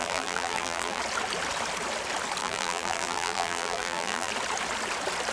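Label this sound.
stream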